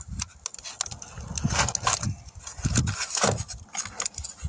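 Cardboard-and-plastic packaging of a tire spoon set being handled and pulled open, with irregular rustling, scraping and low thumps close to the microphone. The loudest bursts come about two and three and a half seconds in.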